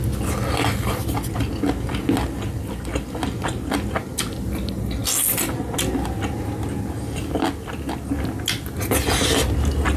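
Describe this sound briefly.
Close-miked chewing and wet lip-smacking of a person eating chicken curry and rice by hand, a steady run of small mouth clicks. A few louder noisy sounds stand out.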